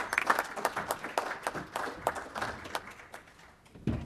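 Audience applauding, a dense patter of claps that dies away about three and a half seconds in, followed by a single low thump.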